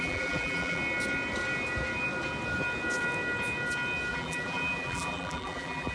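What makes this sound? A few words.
train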